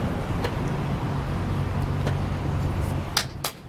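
Steady low hum of road traffic, then a few quick sharp taps near the end as a hand slaps a sticker onto a wall and presses it flat.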